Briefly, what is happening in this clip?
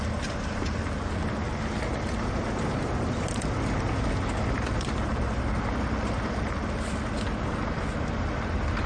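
Car engine and road noise heard from inside the cabin, a steady low rumble, with scattered sharp clicks and small rattles as a wooden case's brass latches are worked and its contents handled.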